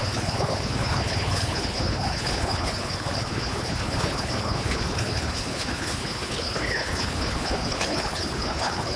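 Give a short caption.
Steady insect chorus: a continuous high, finely pulsing trill.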